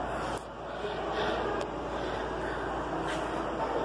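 Steady background noise of an aquarium viewing area, with a faint murmur of distant voices; it dips briefly about half a second in.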